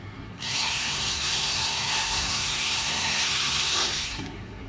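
WBT-1 portable electric scissors running with a steady buzz as the blade cuts through scarf fabric, starting about half a second in and stopping near the end.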